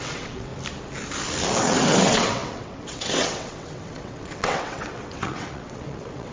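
Corrugated cardboard mailer box being opened by hand: its tear strip ripped off in one long tear about one and a half seconds in, followed by a shorter rip and then cardboard flaps scraping and knocking as they are pulled open.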